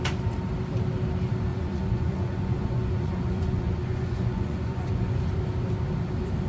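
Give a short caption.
Steady cabin noise of an airliner taxiing: a low rumble with a constant hum and a fainter, higher steady whine.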